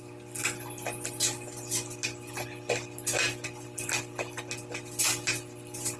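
Eating sounds: irregular wet clicks and smacks of a person chewing fried fish eaten by hand, a few a second, over a steady low hum.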